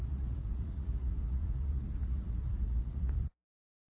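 Car engine and road noise heard from inside the moving car's cabin, a steady low rumble that cuts off suddenly about three and a half seconds in.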